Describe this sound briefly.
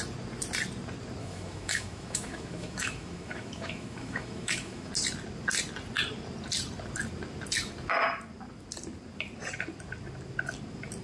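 Close-miked chewing of a hand-eaten mouthful of rice and cooked greens, with wet lip smacks and mouth clicks scattered irregularly.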